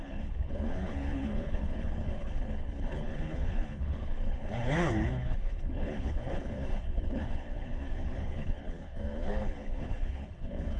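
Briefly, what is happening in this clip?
Enduro dirt bike engine revving up and down while riding a rough forest trail, with clatter from the bike over the bumps.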